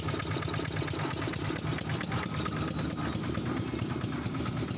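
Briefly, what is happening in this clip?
Yanmar TF55 single-cylinder diesel engine running steadily at a constant speed, driving a concrete mixer.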